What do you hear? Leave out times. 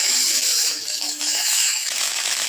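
Fried rice being stirred and turned with a silicone spatula in an enamel pot: a rough scraping through the rice, with frequent short knocks of the spatula against the pot.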